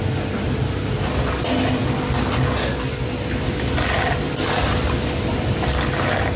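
Peanuts deep-frying in hot oil in a kadhai, with a steady sizzle. A wire-mesh skimmer stirs and scoops them and clinks sharply against the pan three times, loudest about one and a half seconds in.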